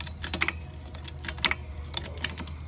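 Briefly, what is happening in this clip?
A car being raised on a hydraulic floor jack: a run of irregular sharp clicks and pops, the popping coming from the Dodge Charger's loose side skirt flexing as the body lifts.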